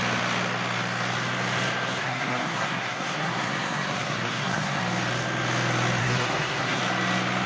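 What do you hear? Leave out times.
Diesel farm tractor engines running steadily under load while rotary tillers work the soil. The sound shifts at each cut between tractors.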